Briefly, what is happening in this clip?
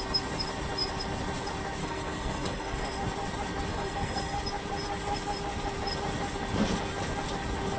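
Outdoor street ambience dominated by a steady mechanical hum, with a faint high-pitched chirp repeating at regular intervals above it.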